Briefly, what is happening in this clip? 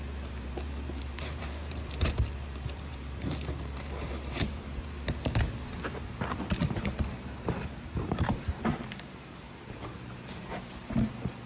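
A cardboard box being cut and torn open and unpacked.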